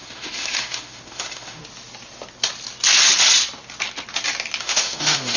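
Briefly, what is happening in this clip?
Gift wrapping paper being torn and crumpled as a present is unwrapped: a run of crackling rustles.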